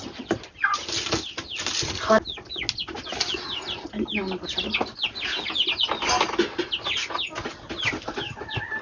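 Chickens clucking, with rapid runs of short, falling high-pitched chirps through the middle and a few light knocks early on.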